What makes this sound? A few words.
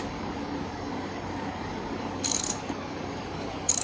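ratchet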